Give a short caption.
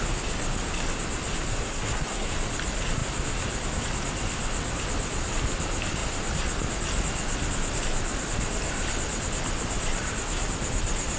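Insects trilling in a steady, high-pitched drone with a fast pulsing texture.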